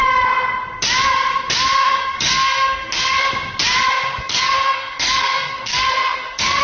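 Bamboo kendo shinai clacking in a quick series of about ten strikes, roughly one every two-thirds of a second after a longer gap at the start. Each strike comes with a held shouted kiai that fades before the next.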